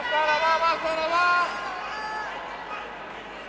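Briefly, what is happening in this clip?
People shouting encouragement in a sports hall.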